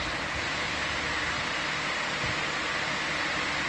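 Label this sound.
ventilation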